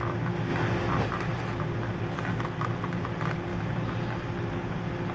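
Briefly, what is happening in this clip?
Onion half being slid back and forth across a plastic mandoline slicer's blade to cut thin slices, making a quick, irregular run of crisp cutting clicks.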